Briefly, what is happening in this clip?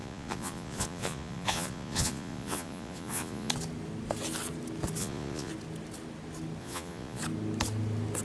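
A plastic spork stirring a soft mix in a metal camp pan, clicking and scraping against the pan many times, over a steady low hum.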